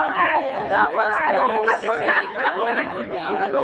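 Several people talking at once: loud, overlapping chatter of voices.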